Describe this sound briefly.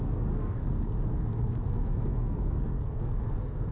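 A car driving on a wet road in the rain: a steady low rumble of engine and tyres.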